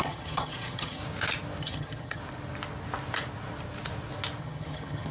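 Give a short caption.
Rubber swim cap being stretched and pulled on over the head.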